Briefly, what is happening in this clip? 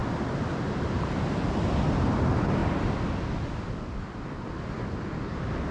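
Small sea waves breaking on a sandy beach and washing up the shore.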